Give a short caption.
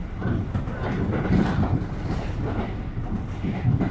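Inside a JR Kyushu KiHa 200 series diesel railcar running along the line: a steady low drone of the running train with irregular clickety-clack knocks of the wheels over rail joints.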